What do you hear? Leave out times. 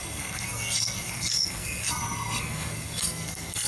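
Yellow-vented bulbul chick begging for food: a quick run of thin, high chirps, each a short sweep in pitch, with only a few sparser calls in the later part.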